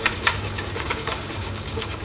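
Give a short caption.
Wire balloon whisk beating a smooth batter in a stainless steel bowl: quick repeated strokes, the wires scraping and clicking against the metal.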